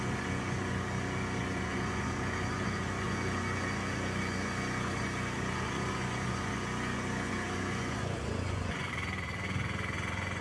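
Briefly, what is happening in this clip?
Engine of the vehicle carrying the camera running steadily as it travels along the road, with road noise.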